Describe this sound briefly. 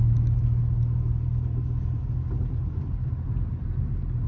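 9th-generation Honda Civic Si's 2.4-litre four-cylinder with an aftermarket downpipe and exhaust, heard from inside the cabin on the move: a steady low drone.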